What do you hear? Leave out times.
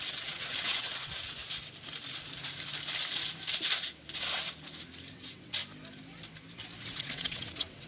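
Aluminium foil crinkling and rustling as hands fold and press it tightly around a half chicken, in uneven spells of crackly rustle.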